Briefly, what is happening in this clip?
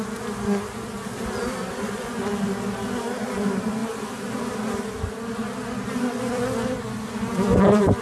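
Honeybee swarm clustered in a hollow log, buzzing with a steady low hum. A few sharp knocks break in.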